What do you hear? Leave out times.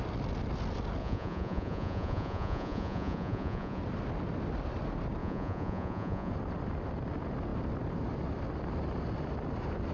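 Small motorcycle riding along at a steady speed: its engine runs evenly under a constant low rumble of wind and road noise.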